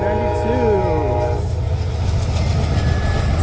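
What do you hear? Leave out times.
Amtrak passenger train's multi-note horn at a grade crossing.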